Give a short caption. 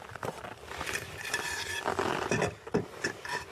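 Handling noise: irregular clicks and knocks with rustling as the camera and its strap are moved about.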